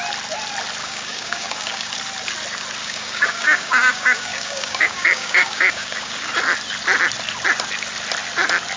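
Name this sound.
duck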